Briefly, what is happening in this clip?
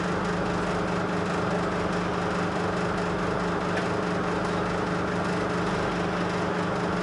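A steady, even machine hum with a low tone and a hiss beneath it, unchanging throughout.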